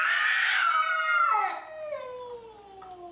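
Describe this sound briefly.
Two cats facing off and yowling at each other, a territorial warning. Long drawn-out wails, at times two at once, with one gliding slowly down in pitch between the louder cries.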